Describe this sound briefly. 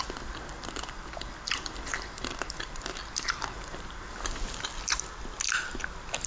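Close-miked biting and chewing of chocolate-coated ice cream bars, the hard chocolate shell breaking in many small, sharp, irregular crunches.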